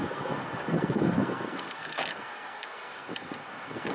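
Wind buffeting the microphone over the low rumble of the departing Amtrak Pennsylvanian passenger train. There is a louder burst about a second in and a sharp click just after two seconds.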